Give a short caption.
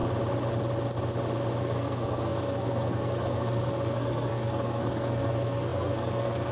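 A small machine running steadily, with a constant high-pitched hum over a low drone and hiss that does not change at all.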